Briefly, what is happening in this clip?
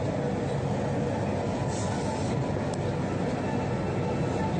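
Steady rumble of an MRT metro train heard from inside the front car as it pulls out of an underground station and picks up speed into the tunnel.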